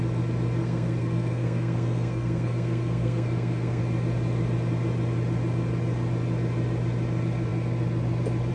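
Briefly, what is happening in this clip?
Steady low electrical hum.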